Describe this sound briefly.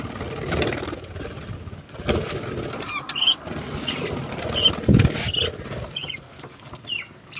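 A flock of budgerigars chirping and chattering in short high notes while feeding on seed.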